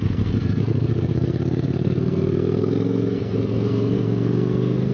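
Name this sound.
motorcycle exhaust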